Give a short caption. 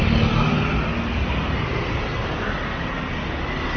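Street traffic: a steady hum of engines and road noise.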